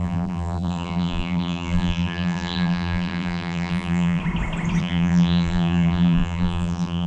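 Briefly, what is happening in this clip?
Songbirds chirping.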